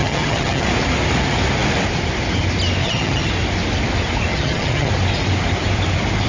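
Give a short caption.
Outdoor park ambience: a steady low rumble and hiss with small birds giving short chirps now and then.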